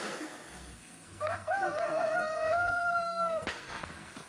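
A rooster crowing once, a crow about two seconds long: a short broken start, then a long held note that cuts off sharply.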